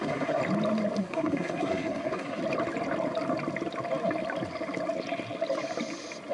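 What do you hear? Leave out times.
Scuba diver breathing through a regulator underwater.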